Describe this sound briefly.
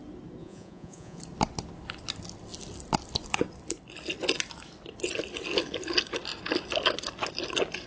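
Close-miked biting and wet chewing of rice-paper-wrapped instant noodles in chili sauce, with scattered sharp clicks.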